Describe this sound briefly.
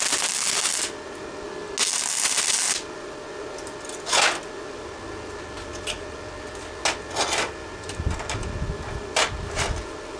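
Gasless flux-core MIG welder (YesWelder Flux-135 running .030 wire at 60 amps) arc crackling on thin galvanized steel tubing.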